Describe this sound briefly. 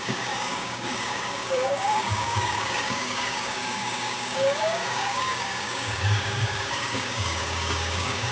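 A Roomba robot vacuum running on carpet, its motor giving a steady hiss.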